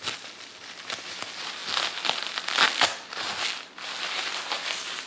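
Packaging being handled and opened: irregular crinkling and rustling with short crackles, busiest between about one and a half and three seconds in, then dying away near the end.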